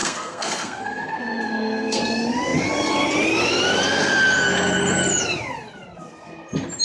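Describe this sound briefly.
Curbtender G4 garbage truck accelerating past at close range.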